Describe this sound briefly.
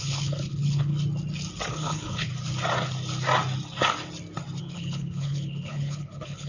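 Red spatula stirring a dry flour mix in a metal basin: irregular scraping, crunching strokes against the flour and the basin. A steady low hum runs underneath.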